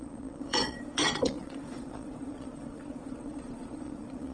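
Spoon clinking against a soup dish: one sharp clink about half a second in, then two more about half a second later.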